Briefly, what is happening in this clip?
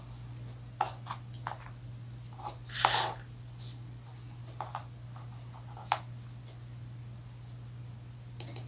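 Light, scattered clicks and taps of small plastic craft pieces being handled and set down on a work surface.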